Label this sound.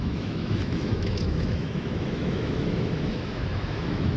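wind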